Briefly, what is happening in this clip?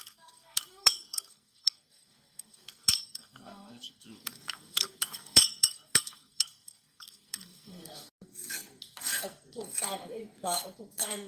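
A metal knife stirring chili dipping sauce in a ceramic bowl, clinking and scraping against the bowl in a series of sharp ticks.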